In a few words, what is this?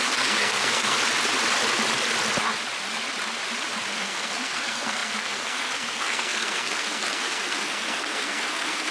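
stream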